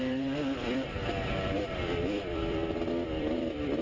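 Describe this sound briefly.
1979 Yamaha YZ250's two-stroke single-cylinder engine revving hard under load on a motocross track, its pitch climbing and dropping again and again with throttle and gear changes.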